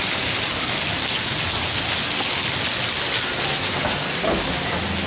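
Waterfall splashing and rushing steadily, cutting off suddenly near the end.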